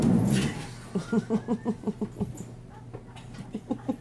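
A person laughing in a quick run of short "ha" bursts, starting about a second in and returning near the end, after a brief rustling noise at the start.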